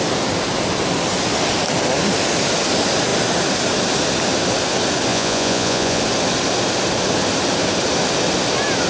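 Waterfall pouring down close by: a loud, steady rush of falling water.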